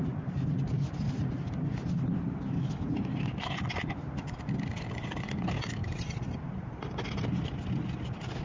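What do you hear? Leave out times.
Small wooden pocket pochade box being handled: a few sharp clicks and light scrapes as the latch, lid and sliding panels are worked. A steady low rumble lies under it.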